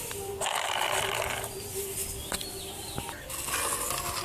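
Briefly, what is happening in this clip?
Plastic toy vehicles being handled and set down on concrete and tile.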